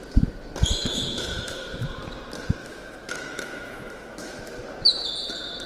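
Pickleball dink rally: a few hard knocks of paddle and ball, seconds apart, with short high squeaks of court shoes on the hall floor.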